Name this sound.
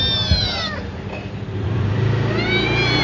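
kitten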